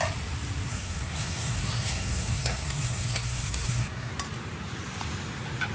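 Chicken frying in a cast-iron skillet over a campfire: a steady sizzle with scattered pops and crackles. A low rumble underneath drops away about three and a half seconds in.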